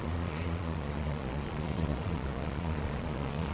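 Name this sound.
ambient rumble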